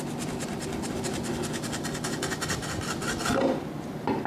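A cleaver blade scraping and slicing along the rough skin of a spiny dogfish belly as the skin is cut away from the meat, a steady fast raspy scratching. Near the end, a louder clunk and two quick sharp knocks.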